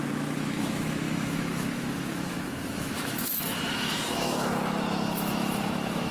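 Motor vehicle engine running as traffic at a bus stop, a steady drone that swells again about four seconds in, with a short hiss near the middle.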